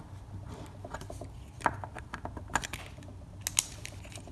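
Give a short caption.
Small metal clicks and scrapes of a wire retaining ring being worked into a transmission cooler line quick-connect fitting by hand. They come scattered and irregular.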